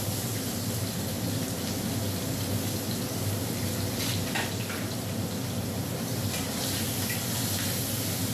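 Sliced onions sizzling steadily in hot oil in a kadai, with a few clicks of a metal spatula against the pan about halfway through and near the end as they are stirred.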